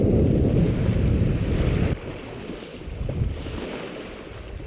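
Wind buffeting the microphone with a loud low rumble that drops away suddenly about two seconds in, leaving the quieter wash of small sea waves breaking against the rocks.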